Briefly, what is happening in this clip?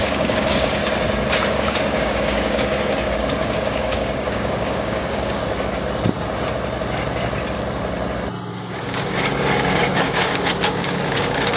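Heavy diesel engine of a tracked drainage tile plow running steadily under load, with a stream of sharp clicks and rattles.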